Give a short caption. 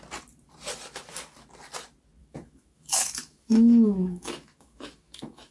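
Close-miked crunching and chewing of a tortilla chip dipped in cheese.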